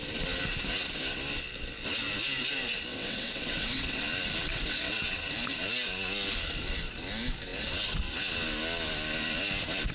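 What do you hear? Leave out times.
Off-road dirt bike engine revving up and down over and over as it is ridden, with scattered sharp knocks.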